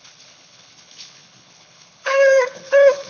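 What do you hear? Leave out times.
Rabbit hounds baying on a rabbit's trail.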